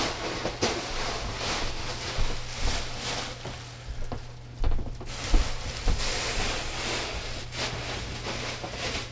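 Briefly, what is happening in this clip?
Upholstered chair cushions and fabric rustling and bumping as they are handled and pushed into place, in two busy stretches with scattered knocks. A steady low hum runs underneath.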